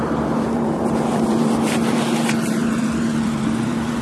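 Running noise of a moving tram heard from inside the car: a steady rumble with one constant humming tone.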